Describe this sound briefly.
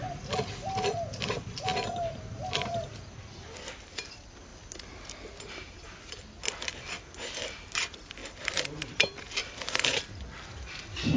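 Rapid, irregular clinking and clicking of bangles on a wrist as hands work dried fish.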